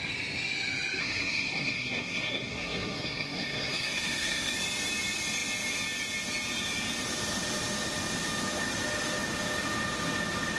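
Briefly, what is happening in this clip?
Electric-hauled freight train approaching and passing close by.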